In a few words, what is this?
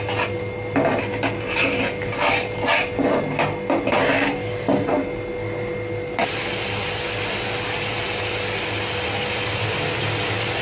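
frying masala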